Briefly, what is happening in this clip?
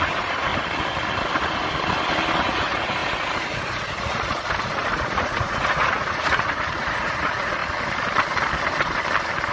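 On-board riding sound of a Kawasaki Ninja RR's two-stroke single-cylinder engine running at cruising speed, mixed with steady wind and road noise on a wet road.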